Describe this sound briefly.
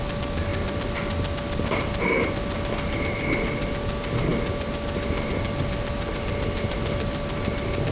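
Steady hiss with a constant thin whine, the self-noise of a low-quality camera's microphone.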